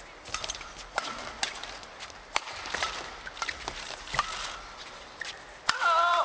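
Badminton doubles rally: sharp racket hits on the shuttlecock at irregular intervals, mixed with short squeaks of court shoes on the mat. A louder, longer shoe squeak comes about six seconds in.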